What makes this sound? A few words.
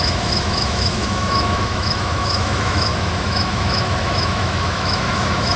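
freight train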